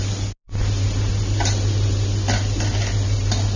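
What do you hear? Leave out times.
A ladle stirring and clinking in a steel bowl of gram-flour batter over a loud hiss.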